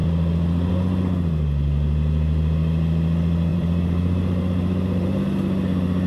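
Jeep Wrangler LJ rock crawler's engine running at steady revs on a steep rock climb, its pitch dipping slightly about one and a half seconds in.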